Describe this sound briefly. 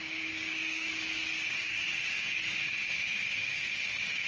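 Edge banding machine's end-trimming saw motor starting up.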